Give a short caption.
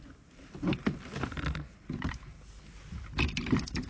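Irregular knocks and thunks of a fishing kayak and its gear being handled at a plastic modular floating dock as a person climbs aboard, the hull bumping against the dock. The knocks come in clusters.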